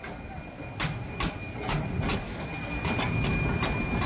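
Steam locomotive heard close up: a dense low running noise with a thin steady high whine and irregular sharp metallic clanks, getting louder in the second half.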